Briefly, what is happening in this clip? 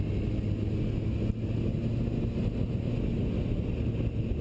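Yamaha motorcycle engine running steadily at cruising speed, with wind rushing over the microphone.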